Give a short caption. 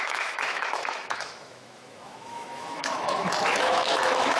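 Audience applauding, with a few voices calling out over the clapping.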